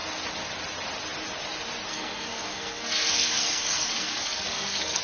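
Hot oil sizzling on a flat iron tava. About two and a half seconds in, the sizzle turns suddenly louder and more hissing as rice-flour-coated fish go into the oil.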